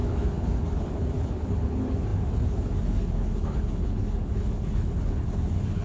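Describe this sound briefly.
Daimler Fleetline double-decker bus heard from inside the lower saloon, its rear-mounted diesel engine running with a steady low rumble as the bus drives.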